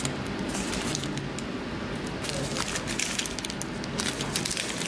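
Newspaper crinkling and crackling as it is pressed and folded over the neck of a plastic bag of sawdust mushroom substrate, with the bag's plastic rustling. The crackles get denser about halfway through. This is the paper plug being fitted over the freshly inoculated bag before it is tied with a rubber band.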